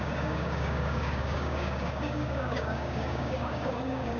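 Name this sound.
truck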